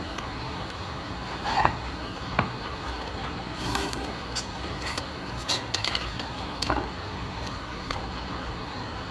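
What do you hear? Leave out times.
Eating sounds: a scattering of short wet bites, chews and clicks, including biting into corn on the cob and handling mussel shells.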